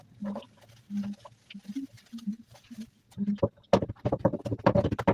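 Wooden spoon stirring and mashing a potato mixture in a large pot: a fast, uneven run of knocks and scrapes that starts about three and a half seconds in. Before it come a few short, faint, low-pitched sounds.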